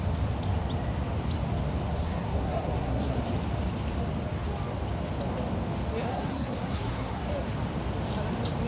Grüntaler Straße, Soldiner Kiez, Wedding, Berlin, Deutschland - Grüntaler Straße 57a, Berlin - Soldiner Kiez' quiet corner next to Prenzlauer Berg
Grüntaler Straße 57a, Berlin - Soldiner Kiez' quiet corner next to Prenzlauer Berg. Besides faint noises from an allotment colony there are only some passers-by to be heard and the S-Bahn (urban railway) at regular intervals.
[I used the Hi-MD-recorder Sony MZ-NH900 with external microphone Beyerdynamic MCE 82]
Grüntaler Straße 57a, Berlin - Eine stille Ecke im Soldiner Kiez in direkter Nachbarschaft zum Prenzlauer Berg. Außer gedämpften Arbeitsgeräuschen aus der nahen Kleingartenkolonie sind hier nur gelegentlich Passanten zu hören, und natürlich die S-Bahn in regelmäßigen Abständen.
[Aufgenommen mit Hi-MD-recorder Sony MZ-NH900 und externem Mikrophon Beyerdynamic MCE 82]